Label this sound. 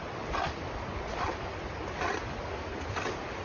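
snow shovel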